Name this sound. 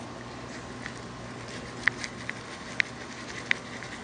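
outdoor ambience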